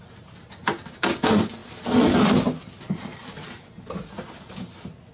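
Cardboard shipping carton being handled: a few sharp knocks and flap snaps, then, about halfway through, a loud scraping rustle as an inner cardboard piece slides out against the box, followed by lighter rustling.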